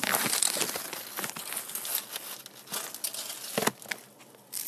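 Close rustling and crinkling handling noise with many small clicks, and a louder knock about four seconds in, as the phone is moved about and rubbed against.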